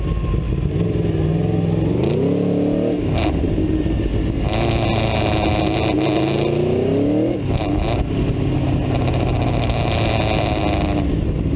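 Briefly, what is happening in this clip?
Aprilia Tuono V4's V4 engine under hard riding, heard from onboard. The revs rise and fall several times: they drop away for corners, climb again on the exit, and break briefly at quick gear changes.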